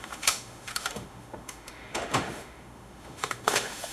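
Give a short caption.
Hard plastic transforming robot toy vehicle clicking and knocking as it is handled and set down on a play mat: a scattering of sharp clicks.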